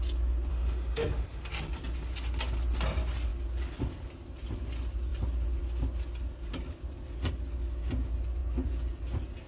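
Irregular knocks, clicks and rubbing as things are handled at a wood-fired clay chiminea grill, over a steady low rumble.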